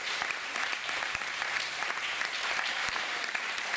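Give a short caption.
Audience applauding: the clapping breaks out all at once, holds steady.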